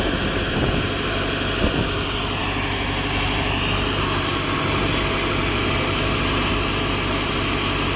Rheinfähre Kaub, rhine river, ferry crossing
Ferry captains are proud and sad. They
e seamen, but they never set off to new lands. Approximately 2 minutes and 30 seconds from one bank to the other are yet a trip worth taking.
20 July 2010, 15:55